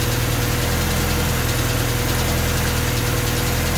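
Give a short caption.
Honda D16Y8 1.6-litre SOHC VTEC four-cylinder idling at a steady level.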